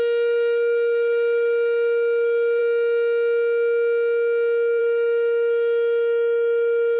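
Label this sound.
conch shell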